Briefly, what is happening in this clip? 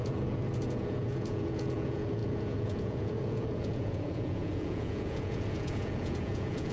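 CLAAS self-propelled forage harvester running under load while chopping standing corn, heard from inside the cab: a steady drone with a low rumble and a few held tones.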